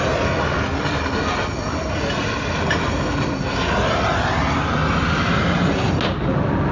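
Gas blowtorch flame hissing steadily as it heats a motorcycle exhaust pipe joint, with one sharp click near the end.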